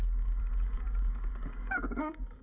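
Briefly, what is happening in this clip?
Off-road bike ridden along a rough woodland trail: rumble of wind on the microphone with clattering and knocks over the bumps, and a steady hum underneath.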